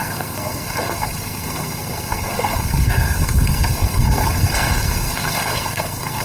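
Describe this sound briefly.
Gentle splashing and lapping of lake water from a swimmer's breaststroke strokes, with a low rumble coming and going.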